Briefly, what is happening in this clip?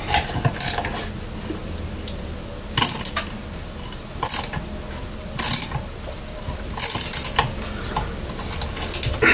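Hand ratchet wrench clicking in short, irregular bursts while screws are backed out of a Stihl SR 420 blower's two-stroke engine during teardown, with metal parts clinking on the bench.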